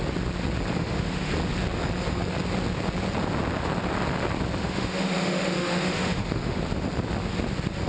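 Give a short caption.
Quadcopter's electric motors and propellers whirring steadily, heard up close from a camera mounted on the craft, with wind on the microphone.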